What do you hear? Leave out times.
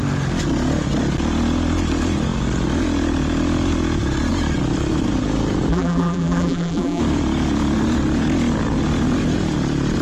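Dirt bike engine revving up and down under throttle on a steep off-road climb, picked up loud and close by the rider's camera.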